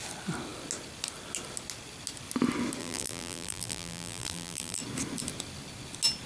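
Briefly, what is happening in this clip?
Lock pick clicking and scraping against the pin tumblers inside a brass padlock's keyway, with a tension tool held in the plug.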